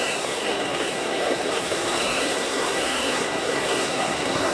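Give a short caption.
Whine of a scale RC wheel loader's electric motors and hydraulic pump, wavering and gliding up and down in pitch as it works, over a steady mechanical din.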